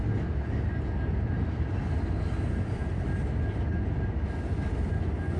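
Freight cars rolling across a steel truss railroad bridge overhead: a steady low rumble of wheels on rail, with a faint high whine held throughout.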